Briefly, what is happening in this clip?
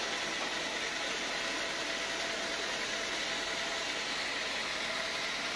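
Vertical band sawmill running steadily, its blade cutting through teak wood.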